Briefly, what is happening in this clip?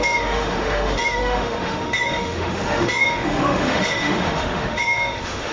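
GE 44-ton diesel locomotive pulling passenger coaches into a station.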